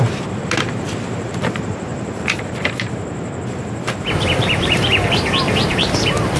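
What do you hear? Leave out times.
A quiet room with a few faint clicks.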